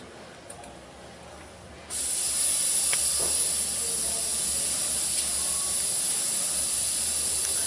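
Carbon dioxide hissing steadily out of a Fermentasaurus PET fermenter's pressure relief valve, starting suddenly about one and a half seconds in. The fermenter is being vented down from about 12 PSI to a low pressure for serving.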